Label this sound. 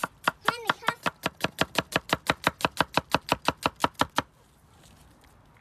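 knife chopping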